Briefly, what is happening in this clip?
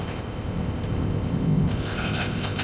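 Clear plastic piping bag rustling and crinkling in the hands as it is opened and handled, in patches.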